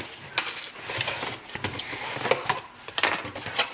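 Cardboard shipping box being opened by hand: its flaps are pulled up and folded back, with a string of irregular cardboard knocks, scrapes and rustles.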